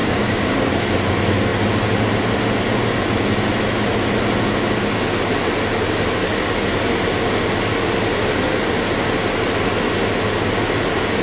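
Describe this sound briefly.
Interior cabin noise of a 2012 New Flyer XD40 diesel transit bus under way: a steady engine and drivetrain drone with road and ventilation hiss.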